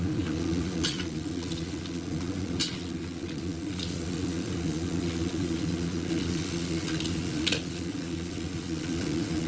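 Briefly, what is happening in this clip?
Crab pieces sizzling in a stainless-steel wok while a metal spatula stirs and tosses them, scraping the pan and clacking against the shells in frequent sharp clicks. A steady low hum runs underneath.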